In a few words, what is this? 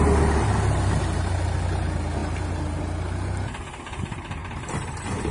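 tractor engine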